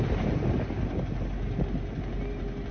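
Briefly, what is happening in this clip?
Wind buffeting the microphone and rolling noise from riding in an open golf cart, with a faint whine that rises and falls as the cart speeds up and slows.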